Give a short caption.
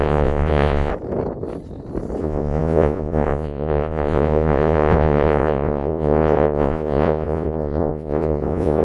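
Strong wind buffeting the microphone.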